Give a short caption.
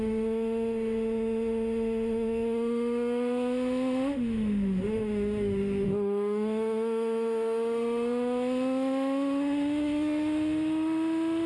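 Legends race car's Yamaha motorcycle-derived four-cylinder engine at racing speed, heard from inside the cockpit.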